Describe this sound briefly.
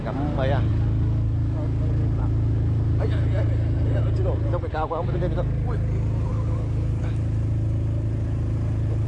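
A motorbike engine running steadily on the move, a low drone with wind and road noise. A man's voice breaks in briefly a few times.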